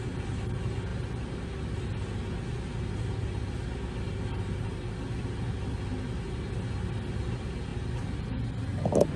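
Timesavers 2200-series dual-head wide belt sander running steadily with its second head up to speed: a continuous low hum and whir.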